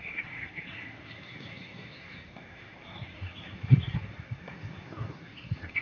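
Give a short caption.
Birds calling in the background: many short repeated calls and chirps throughout, with occasional low dull thumps.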